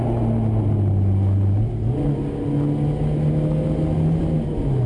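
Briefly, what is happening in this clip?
Ford Escort Mk1 1100's four-cylinder engine running hard under way on track, heard from inside the cabin.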